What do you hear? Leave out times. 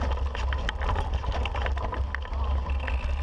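Mountain bike being ridden along a dirt and rock trail, heard from a camera riding with it: a steady wind rumble on the microphone over tyre and trail noise, with scattered clicks and rattles over bumps.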